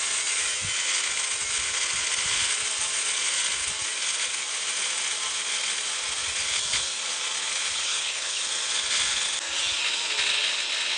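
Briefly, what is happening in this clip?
Angle grinder with an abrasive cut-off disc cutting into a rusty steel I-beam. It makes a steady, continuous grinding.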